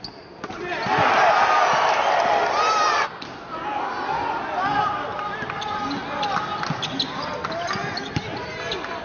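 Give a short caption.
Basketball being dribbled on a hardwood gym floor, with sneakers squeaking and people talking and shouting in the gym.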